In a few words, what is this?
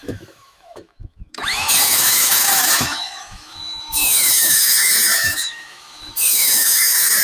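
miter saw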